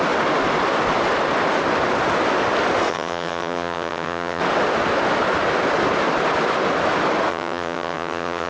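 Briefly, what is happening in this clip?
Stream running in high water: a steady rush of fast-flowing water.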